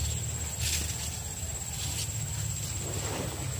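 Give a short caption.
A steady, high-pitched drone of insects, over a low background rumble, with a few faint clicks and rustles scattered through.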